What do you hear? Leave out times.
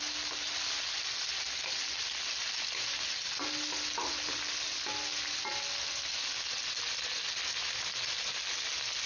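Garlic, onion and tomatoes sizzling in hot oil in a metal wok, with a wooden spatula scraping and tapping against the pan as they are stirred. The sizzle is a steady hiss, broken by scattered sharp taps of the spatula.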